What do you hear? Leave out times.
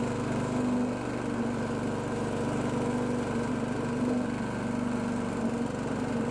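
Talon lawnmower engine spun over with a power drill on its flywheel nut, standing in for the broken recoil starter.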